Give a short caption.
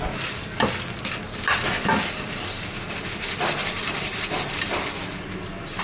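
Wire mesh strainer scooping roasted peanuts out of hot salt in an iron kadhai: a grainy rustle of salt and nuts.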